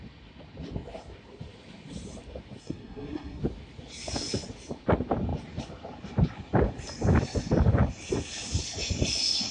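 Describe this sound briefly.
Indian Railways passenger coach running, its wheels clacking irregularly over rail joints and points.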